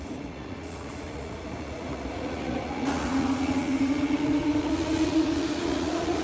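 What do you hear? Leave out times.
Green JR West 201-series electric train running along the platform: rail noise with a motor whine that rises in pitch as it grows loud.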